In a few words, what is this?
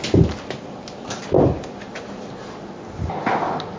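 model excavator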